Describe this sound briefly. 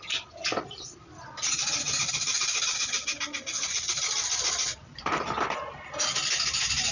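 Knife blade scraping a wet slate stone.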